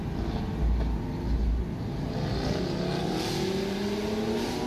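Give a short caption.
Lamborghini Aventador SVJ's V12 engine heard from inside its cabin, revving up and easing off on a twisty road.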